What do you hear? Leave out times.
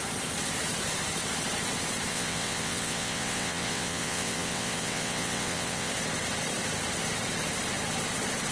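Band sawmill running steadily, its band blade cutting lengthwise through a gmelina log, with a constant mechanical drone.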